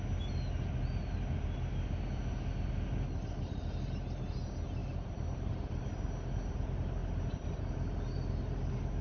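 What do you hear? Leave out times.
Steady low drone of a car ferry under way, with short high calls of gulls flying around the ship heard now and then.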